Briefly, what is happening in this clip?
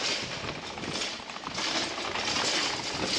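Metal wire cage cart full of piglets rattling and clattering as it is wheeled over concrete and ground.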